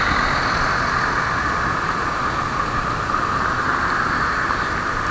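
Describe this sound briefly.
Steady, muffled street traffic noise as cars and a bicycle pass, with no single vehicle standing out.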